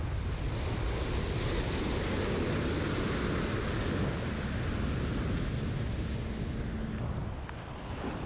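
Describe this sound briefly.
Surf breaking against a rock jetty, with wind buffeting the microphone.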